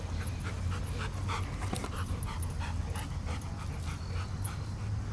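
Dog panting in irregular short breaths over a steady low hum.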